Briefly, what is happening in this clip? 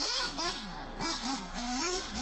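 Nitro RC buggy's FX two-stroke glow engine revving high and dropping back over and over, its pitch sweeping up sharply as the buggy accelerates and falling as it lets off.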